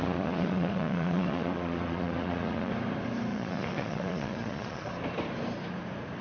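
CrossCountry Voyager diesel multiple unit pulling away, its underfloor diesel engines running with a steady low hum that fades gradually as the train draws off along the track.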